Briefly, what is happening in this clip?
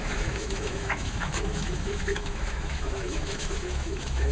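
A litter of young puppies eating weaning food from a shared dish: a continuous overlapping chorus of small grunts and whines from several pups at once, with wet lapping and smacking clicks.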